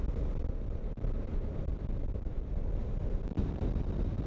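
Motorcycle running at highway speed, heard through a rider-mounted action camera as a steady low rumble of wind buffeting and engine and road noise.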